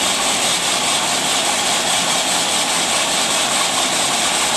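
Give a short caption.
Rotary bottle filling and capping machine running steadily: a continuous, even whir and hiss with no distinct beat.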